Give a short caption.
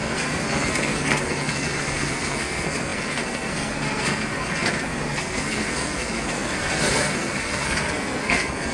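TGM6V diesel shunting locomotive rolling slowly along a worn industrial branch line.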